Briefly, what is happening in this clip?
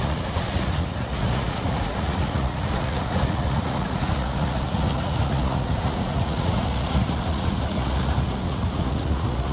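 Ice-class container ship Talnakh passing close through river ice: a steady low drone from the ship under way, with a dense rushing, crunching noise of broken ice pushed along its hull.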